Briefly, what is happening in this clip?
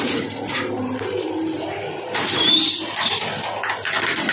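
Several domestic pigeons cooing in a small loft.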